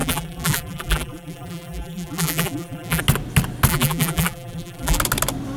Saint-Nazaire, France - La Tribu par Céleste
Le son des claviers représente pour moi l'ambiance de la Tribu. Une ambiance studieuse ! Céleste, Radio La Tribu.